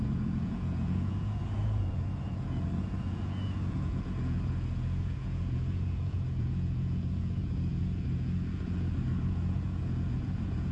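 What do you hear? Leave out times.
Jet boat's outboard motor running steadily under way, a constant low drone with an even stack of engine tones.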